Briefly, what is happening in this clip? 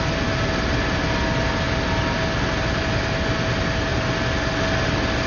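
Helicopter in flight heard from inside the cabin: a steady heavy rumble of rotor and engine with a steady mid-pitched whine over it.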